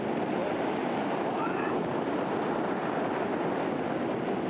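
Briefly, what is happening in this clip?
Surf breaking and washing up onto a sandy beach: a loud, steady rush of waves.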